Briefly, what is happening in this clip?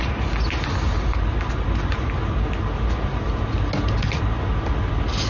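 Soft plastic rustling and tapping as a photocard in a matte card sleeve is slid into a clear binder pocket page. A few sharp little clicks come through.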